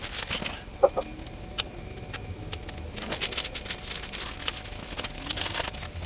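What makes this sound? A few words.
frying meat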